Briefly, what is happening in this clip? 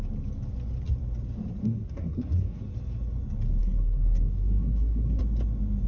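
Inside a moving car's cabin.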